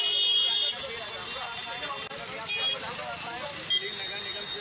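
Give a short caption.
Men's voices on a busy street over traffic noise, with vehicle horns sounding.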